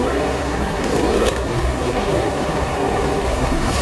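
Steady engine and tyre rumble of a car being driven, heard from inside the cabin.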